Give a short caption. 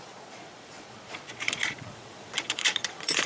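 Irregular metallic clicks and clatter of a small hand tool and fasteners against the plastic air filter housing while it is refastened.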